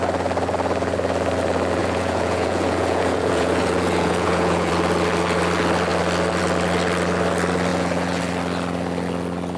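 Steady engine drone with a low hum, growing louder through the middle and easing off near the end.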